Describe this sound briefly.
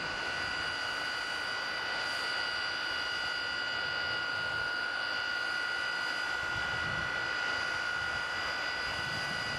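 Airplane jet engine mounted on a railway maintenance truck running steadily at full power, blasting its hot exhaust onto a snowplow to melt the snow off it. It makes a loud, unchanging roar with a steady high-pitched whine riding over it.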